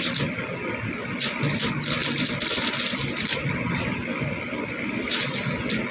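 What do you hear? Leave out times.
Plastic speed cube being turned fast by hand: rapid runs of clicking and clacking layer turns, thinning out briefly now and then.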